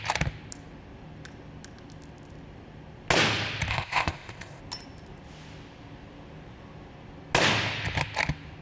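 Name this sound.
rifle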